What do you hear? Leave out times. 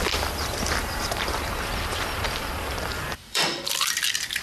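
Footsteps across a farmyard over a steady low outdoor background.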